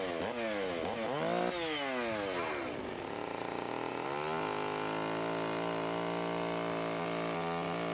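Large Stihl two-stroke chainsaw with a long bar, revved in several quick throttle blips, the pitch falling after each. From about four seconds in it is held at a steady high speed.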